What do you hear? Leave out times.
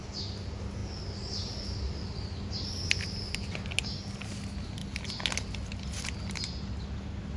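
A small bird chirping over and over.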